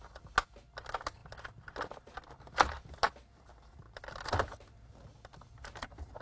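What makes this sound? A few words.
electrical connector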